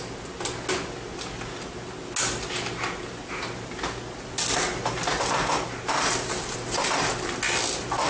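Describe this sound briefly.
Cables being handled and pushed into place behind a PC case's motherboard tray.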